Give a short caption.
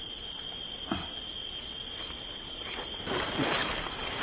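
Steady high-pitched drone of insects, with faint rustling and a light knock or two.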